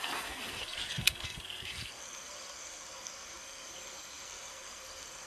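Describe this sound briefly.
Birds calling over outdoor ambience.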